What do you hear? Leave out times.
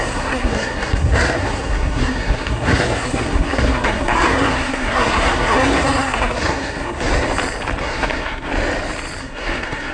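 Bike tyres rolling and crunching over a rough gravel dirt road, with irregular rattles and knocks from the bike jolting over bumps and a low rumble of wind on the microphone.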